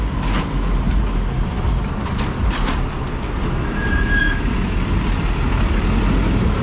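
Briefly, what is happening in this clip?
Wind rumble on the rider's microphone over city traffic noise from trucks and cars during a slow motorcycle ride, with a few light clicks.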